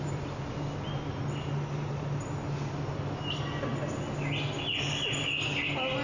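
Birds chirping: short high calls about once a second, then a denser run of chirping in the last second and a half, over a steady low hum.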